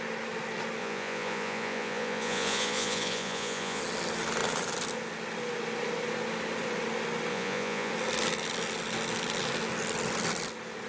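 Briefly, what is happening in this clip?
Tractor-mounted Star Strimmer fence trimmer running continuously, its rotating strimmer heads cutting grass along a wooden post-and-rail fence over a steady machine drone.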